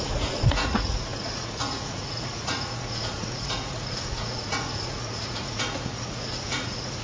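Insects chirring steadily in a high trill, with faint ticks about once a second and a low steady hum underneath.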